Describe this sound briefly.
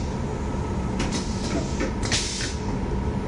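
Silicone tube bonding machine running with a steady hum, broken by repeated short hisses and sharp clacks at irregular intervals, more than a dozen times.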